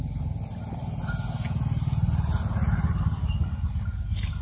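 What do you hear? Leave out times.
Close-up chewing and biting of a baby monkey eating a slice of fruit.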